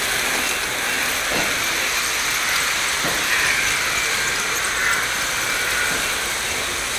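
Lionel model trains running on three-rail O-gauge track: a steady rumble and rattle of wheels and motors as a steam-style locomotive and its passenger cars pass close by, with a few faint clicks.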